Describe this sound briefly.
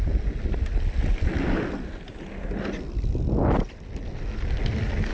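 Mountain bike ridden fast down a dirt jump trail.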